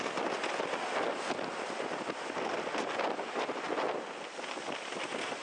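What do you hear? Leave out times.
Hurricane-force storm wind blowing hard across the camera microphone.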